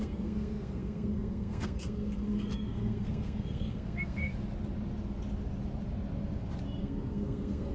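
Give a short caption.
Steady low rumble of motor traffic.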